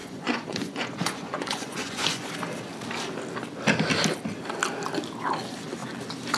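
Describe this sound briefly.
Close-up eating sounds: soft gobi paratha flatbread being torn, bitten and chewed, with wet mouth noises and scattered small clicks.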